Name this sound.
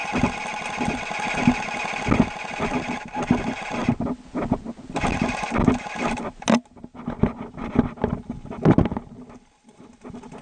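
airsoft gun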